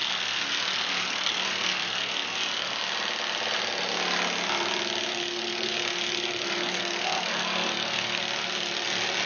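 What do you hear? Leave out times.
Milwaukee M18 FUEL 2867-20 cordless 1-inch impact wrench hammering steadily on a rusted, 40-year-old cutting-edge nut.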